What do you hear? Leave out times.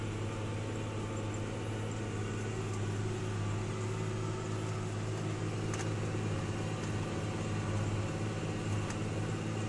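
New Holland TG285 tractor's diesel engine running steadily under load while pulling a four-furrow plough, heard from inside the cab as a loud, even drone with a strong low hum.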